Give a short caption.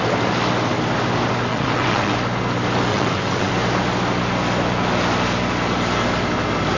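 Motorboat engine running at a steady speed, a constant low drone, with wind rushing over the microphone and water rushing past the hull.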